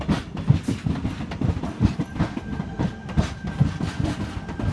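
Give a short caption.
Four-car Sydney Trains Tangara electric train rolling slowly past over yard track, its wheels clicking and knocking irregularly over rail joints and points.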